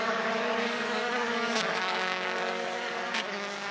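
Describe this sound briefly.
World Rally Car engines, among them a Ford Fiesta WRC and a Hyundai i20 WRC, running hard under acceleration.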